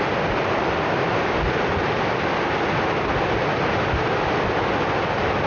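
Steady rushing of a mountain river, with occasional low wind gusts buffeting the microphone.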